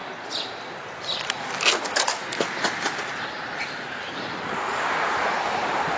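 City street ambience: a steady hum of traffic that swells in the second half, with a run of sharp clicks and scrapes in the first half.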